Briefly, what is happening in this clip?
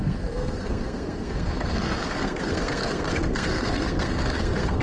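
Wind buffeting the microphone in a steady low rumble.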